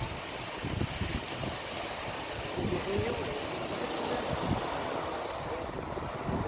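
Sea surf hissing steadily, with wind buffeting the microphone in low, uneven gusts.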